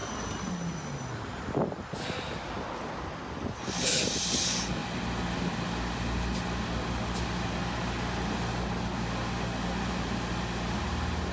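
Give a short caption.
2018 New Flyer XE40 battery-electric bus pulling in to a stop: its electric drive whine falls in pitch as it slows.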